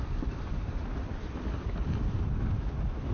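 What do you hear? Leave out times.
Wind buffeting the microphone aboard a sailboat under way, over the rush of water along the hull, with a few short knocks.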